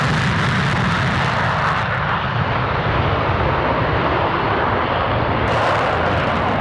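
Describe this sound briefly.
Twin-engine Sukhoi fighter jet taking off and climbing away, its engines giving a steady, loud rushing noise.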